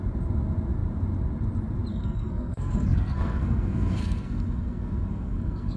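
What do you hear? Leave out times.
Steady low rumble of a car driving at speed, tyre and engine noise heard from inside the cabin.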